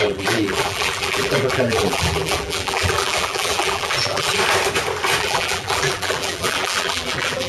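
Stiff paper and cardboard crackling and rustling in a dense run of irregular sharp clicks as a rolled paper tube is pressed and worked by hand on a cardboard sheet.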